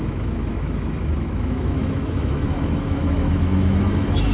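Scania OmniCity bus's diesel engine running, heard from inside the passenger saloon as the bus moves, a steady low hum with road noise; near the end the engine note grows louder and heavier as it pulls harder.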